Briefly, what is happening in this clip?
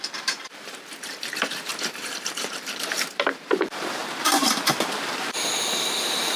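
Cooked red snow crab legs being piled into a stainless-steel pot on a metal steamer basket: the hard shells clack and scrape against the steel and each other in irregular clicks and clatters.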